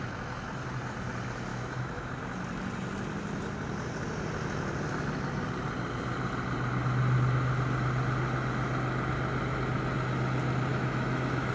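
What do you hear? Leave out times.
Scania R580 V8 truck engine running as the tractor unit hauls a heavily loaded low loader slowly past, with tyre and road noise.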